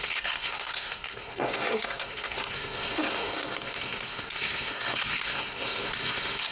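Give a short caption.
Airsoft guns firing again and again: many sharp cracks, some single and some in quick rapid-fire bursts.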